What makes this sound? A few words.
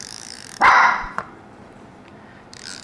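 dog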